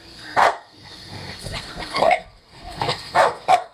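Pit bull barking at a cat in a run of short, sharp barks about a second apart, the last two coming close together.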